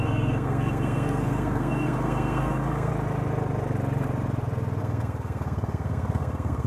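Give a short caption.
Royal Enfield motorcycle engine running steadily under load, pulling up a steep, rough dirt track, with tyre and road noise.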